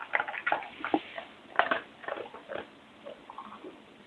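English Springer Spaniel eating from a plastic bowl: faint, irregular crunching and clicking of chewing, thinning out after about three seconds.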